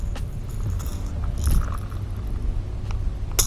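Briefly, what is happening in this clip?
Wind rumbling on the microphone, with scattered light clicks and clinks of fishing gear being handled.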